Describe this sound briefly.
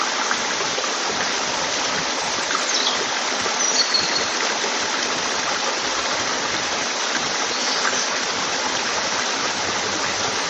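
A steady, even hiss like running water, with a few faint, short high scratchy sounds now and then.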